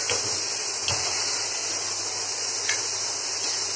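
A few sharp clinks of a steel spoon against a metal pan as boiled tomatoes and dried red chillies are scooped out of the hot water, over a steady hiss.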